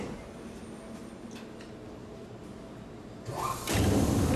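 Seibu 9000 series commuter train standing at a station with a low steady hum, then its sliding passenger doors open about three and a half seconds in with a sudden rush. A louder, lower rumble follows to the end.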